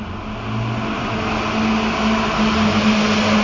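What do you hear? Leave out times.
Airport apron noise.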